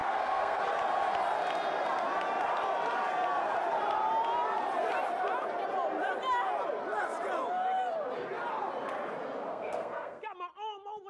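A crowd of many people cheering and shouting at once in a large hall. It cuts off abruptly about ten and a half seconds in, giving way to one man's voice shouting.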